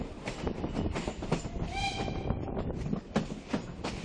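Steam train rolling slowly, its wheels clicking and clattering over the rail joints under a steady rumble, with one short, high whistle toot about two seconds in.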